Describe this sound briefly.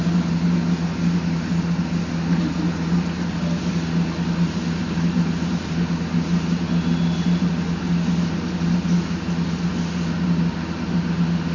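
A machine's steady low hum, unchanging, over a faint even hiss.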